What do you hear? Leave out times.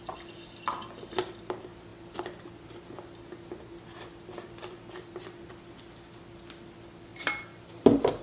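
Small plastic clicks and knocks as a personal-blender cup is handled and its lid fitted and twisted on.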